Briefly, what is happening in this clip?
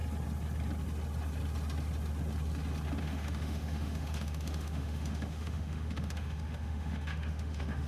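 Scorpion 500 land drainage machine's engine running steadily.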